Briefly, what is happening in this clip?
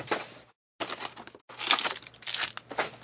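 Football trading card boxes being torn open and their foil-wrapped packs handled: irregular tearing and crinkling of cardboard and wrappers, in uneven rustles with short pauses.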